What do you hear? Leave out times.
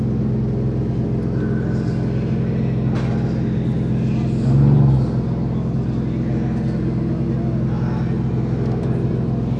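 A steady low mechanical hum made of several fixed tones.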